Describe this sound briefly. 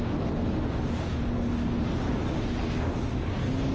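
Motorboat engines running at speed on open water, a steady hum with water rushing and wind buffeting the microphone.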